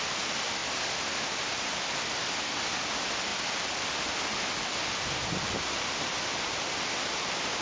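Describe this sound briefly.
River rapids and a small waterfall.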